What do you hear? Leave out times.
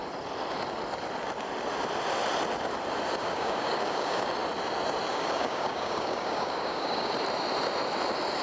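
A large Cock Brand anar (ground fountain firework) burning: a steady rushing hiss of spraying sparks.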